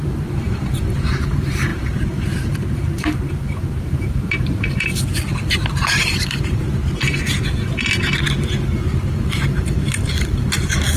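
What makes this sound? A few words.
wrapper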